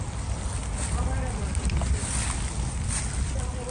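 Wind buffeting a handheld phone microphone, an uneven low rumble, with faint voices in the background.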